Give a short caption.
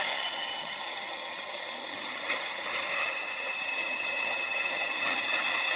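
Empty rail-train flatcars of a freight train rolling slowly past.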